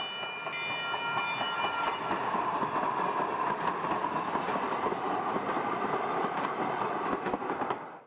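A Sacramento light rail train passing close by: a loud steady rush of wheels on rails with many quick clicks from the track. Several high steady tones sound over the first two seconds, and the noise drops away sharply near the end.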